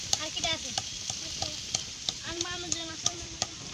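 Food frying in hot oil in a wok over a wood fire: a steady sizzle, with many sharp clicks and scrapes of a metal spatula against the pan as the food is stirred.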